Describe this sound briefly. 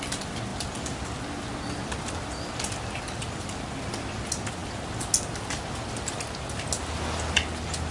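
Light snow pattering outdoors: a faint, steady hiss with many small, irregular ticks throughout.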